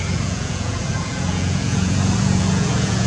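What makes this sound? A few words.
vehicle engine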